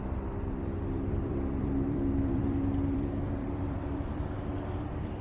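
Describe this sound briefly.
City street traffic with a steady low rumble; a motor vehicle passes close by.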